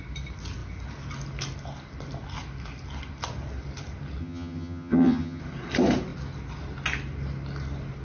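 A person chewing a mouthful of rice and sambal with the mouth closed, soft wet mouth sounds throughout, then two short louder mouth sounds about five and six seconds in.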